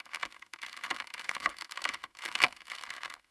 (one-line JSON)
{"title": "Lithuania, Utena, on the first ice", "date": "2011-12-28 15:30:00", "description": "The first ice on the shore of the lake. Its about 1-2 milimetres thin and acts as good membrane. Ive placed contact microphones on it to record subtle movements in water.", "latitude": "55.52", "longitude": "25.63", "altitude": "127", "timezone": "Europe/Vilnius"}